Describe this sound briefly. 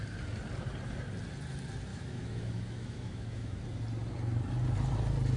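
Motor vehicle engines on the street.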